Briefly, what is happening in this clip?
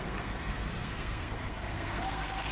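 Road traffic.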